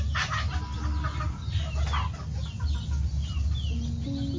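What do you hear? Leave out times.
Young chickens clucking and peeping.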